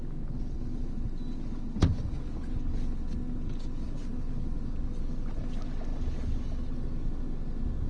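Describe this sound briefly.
Small outboard motor running steadily, with wind and water noise.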